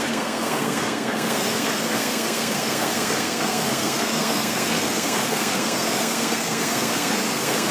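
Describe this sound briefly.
Foliant laminating machine running steadily, a continuous whirring hum of its motor and rollers as sheets feed through.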